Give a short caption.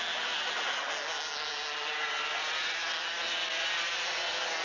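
Two-stroke Parilla racing kart engines, several at once, their notes rising and falling in pitch as the karts accelerate and brake through the corners.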